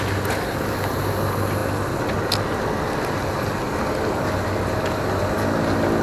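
Steady outdoor background noise with a low hum; an engine-like drone comes in over the last couple of seconds, and a few light clicks sound along the way.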